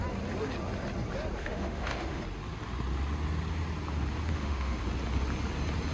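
Steady rushing noise of a fast-flowing river close by, with a low engine hum that comes up about two and a half seconds in.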